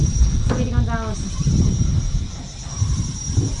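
Spinning reel's drag clicking in a fast, high-pitched run as a hooked fish pulls line off the spool, over a low rumble, with a brief voice about a second in.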